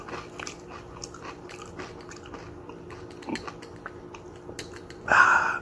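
A person chewing crunchy dill pickle chips with the mouth close to the microphone: a run of small crisp crunches and clicks. About five seconds in, a brief louder noise stands out.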